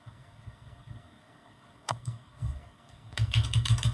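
Typing on a computer keyboard: a single click about two seconds in, then a quick run of keystrokes near the end.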